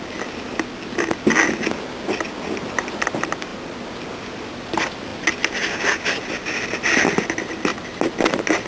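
Close, intermittent rustling of a cat's fur and a fleece blanket, with scattered soft clicks. The rustling comes in spells about one and a half seconds in and again through the middle, and a quick run of sharper clicks follows near the end.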